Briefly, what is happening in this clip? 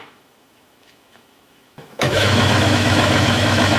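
A few sharp clicks and knocks of metal tools being handled.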